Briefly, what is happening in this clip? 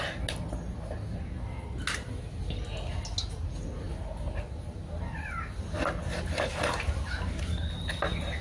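Kitchen knife cutting raw tuna into chunks on a wooden cutting board: a scattering of sharp, irregular knocks as the blade goes through the fish and meets the board.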